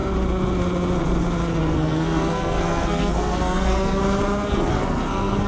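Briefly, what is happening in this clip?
Two-stroke shifter kart engine at racing speed, its pitch climbing and dipping again and again as the kart brakes and accelerates through the corners, with wind rush on the microphone.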